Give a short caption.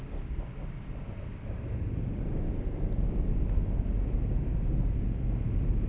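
Road and tyre noise inside the cabin of an electric Tesla at highway speed.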